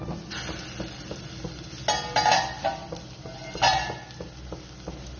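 Thick tomato chutney sizzling and spluttering in oil in a steel kadai on a low gas flame, with a few louder spits along the way. The oil has separated out: the chutney is at its finished stage.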